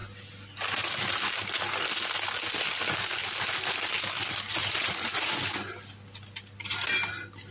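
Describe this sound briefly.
A wooden cutting board knocking down onto the counter.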